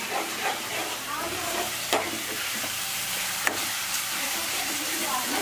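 Onion-tomato tadka sizzling in an aluminium kadhai while a steel ladle stirs and scrapes through it, with two sharp clinks of the ladle on the pan, one about a third of the way in and one just past the middle.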